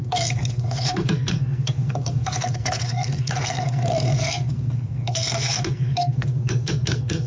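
Metal fork scraping thick condensed cream of mushroom soup out of a tin can into a slow cooker pot: repeated scrapes and clinks of the fork against the can, a few with a brief squeak, over a steady low hum.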